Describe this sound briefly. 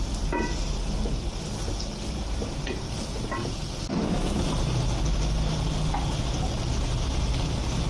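Onions sizzling as they fry in an aluminium pot, stirred with a wooden spoon that scrapes and knocks against the pot.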